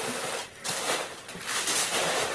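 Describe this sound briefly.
Tissue paper rustling and crinkling in several long stretches as it is folded back into a cardboard shoe box.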